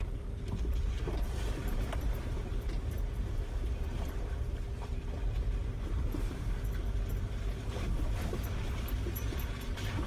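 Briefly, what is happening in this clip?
Off-road vehicle driving slowly over a muddy, puddled dirt trail, heard from inside the cab: a steady low engine and drivetrain rumble with occasional knocks from the tires over ruts.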